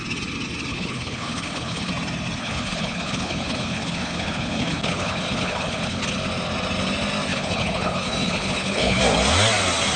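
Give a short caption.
Gas chainsaw mounted in a chainsaw mill, its engine running steadily.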